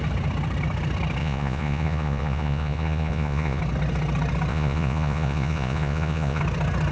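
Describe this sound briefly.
Boat engine idling steadily, a constant low hum with an even pulsing throb.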